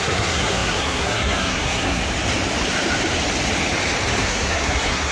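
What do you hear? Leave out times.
Ocean surf washing steadily against a rocky shore, with wind buffeting the microphone as a low rumble.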